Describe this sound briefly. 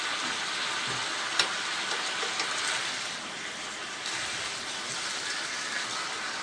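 Chicken thighs frying on a hot griddle plate over a portable gas stove: a steady sizzle, with a few sharp clicks of metal tongs as the pieces are turned.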